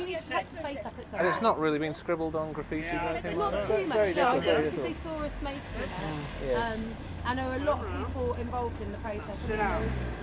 Efford Walk Two: More on Crazy Glue group mural - More on Crazy Glue group mural